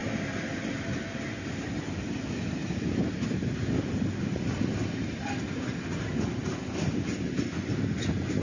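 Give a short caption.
ICE high-speed train passing at speed, a loud rush of wheels on rails with short high-pitched squeaks.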